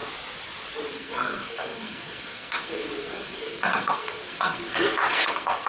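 Oil heating in an aluminium frying pan on a gas stove, with an irregular scatter of small sharp pops and ticks starting about two and a half seconds in, several close together in the middle.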